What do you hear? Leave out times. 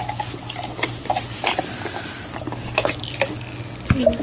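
A silicone mold being worked and peeled off a cured epoxy resin jar by hand: soft squishing and rubbing of the silicone, with scattered light taps and clicks of resin pieces on the table, over a faint steady hum.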